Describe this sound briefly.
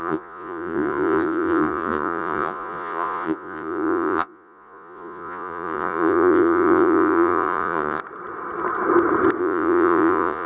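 Muffled underwater noise picked up by a camera filming below the surface.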